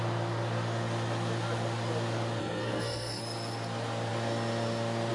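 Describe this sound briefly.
Soukup Crafter window-joinery machining centre running with a steady motor hum.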